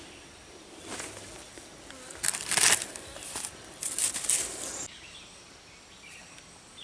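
Plastic bag rustling and crinkling in several short bursts, the loudest about two and a half seconds in, stopping abruptly a little past halfway.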